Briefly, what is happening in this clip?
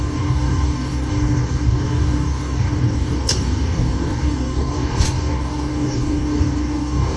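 A steady low roar with a faint hum, broken by a few sharp metallic clinks and knocks from a tilt-casting rig as molten aluminium is poured from a ladle into a tilting aluminium die and the die is tilted back.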